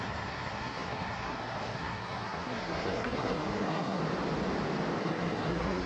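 Steady rush of ocean surf with wind buffeting the microphone; the rush grows a little fuller from about two and a half seconds in.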